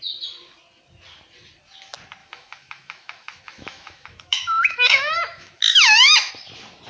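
Indian ringneck parakeet making a quick run of about a dozen clicks, then two loud squawking calls that sweep up and down in pitch, the first about four seconds in and the second about five and a half seconds in.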